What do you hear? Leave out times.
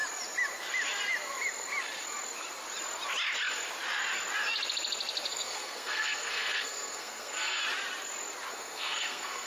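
Mixed bird chorus: many short chirps and calls from several birds, with a few fast trills and some short rising whistles, over a steady soft background of outdoor ambience.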